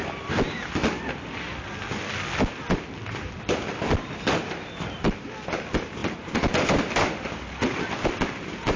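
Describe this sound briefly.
Aerial fireworks going off in a dense, unbroken run of loud bangs and crackles, shell after shell bursting overhead.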